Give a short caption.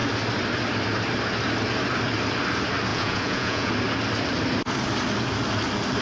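Candy pillow-type packaging line running: a steady mechanical noise with a low hum from the vibratory bowl feeder, feed conveyor and flow-wrapping machine.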